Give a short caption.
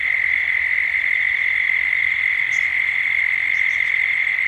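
Dense chorus of cicadas droning at one steady high pitch without a break, with a few faint short high chirps over it.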